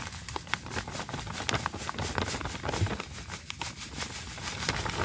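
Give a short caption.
Dry powdered fishing bait pouring from a zip-lock plastic bag into an aluminium basin: a soft hiss of falling grains with the bag crinkling and small pattering ticks.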